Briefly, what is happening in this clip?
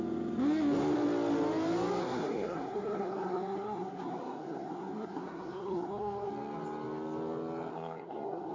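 Sport bike engine at a drag strip start line, blipped in short rising-and-falling revs.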